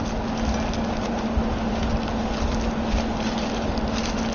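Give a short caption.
Boiled chicken breast being torn into shreds by hand: soft, irregular crackling and tearing of the meat fibres, over a steady low hum.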